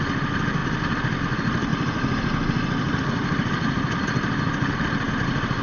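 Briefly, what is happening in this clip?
Go-kart engines idling steadily, with no revving.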